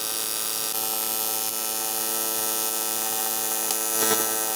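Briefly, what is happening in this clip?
AC TIG welding arc buzzing steadily while welding 2.5 mm aluminium at about 115 A, with the AC frequency set to 110 Hz and 35% balance.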